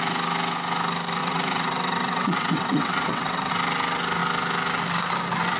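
1920s Bing toy steam engine running steadily under steam, its small flywheel spinning, giving a steady whirring hum. A couple of faint high squeaks come about half a second in.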